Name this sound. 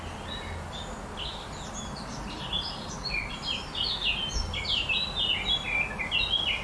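songbird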